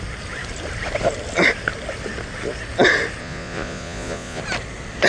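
Steady hiss of wind and the pond's spray fountain, broken by a few short splashes as a hooked largemouth bass thrashes at the surface by the bank while it is landed by hand. The loudest splash comes just before the end.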